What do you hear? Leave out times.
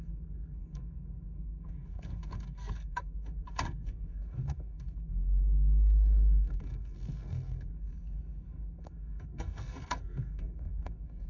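Hummer H2 rolling slowly, heard from inside the cabin.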